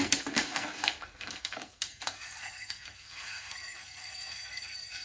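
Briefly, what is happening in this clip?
Quick, rapid clicking and rattling as a small plastic container is handled and opened over a glass.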